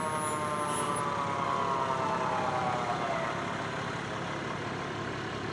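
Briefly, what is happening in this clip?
A fire engine's mechanical siren winding slowly down in pitch throughout, as the apparatus drive past.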